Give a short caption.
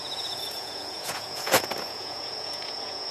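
Insects chirping at night.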